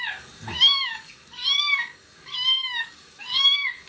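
Young kitten meowing repeatedly while being bathed: about five high calls roughly a second apart, each rising and then falling in pitch. These are frightened cries at being held wet in the sink.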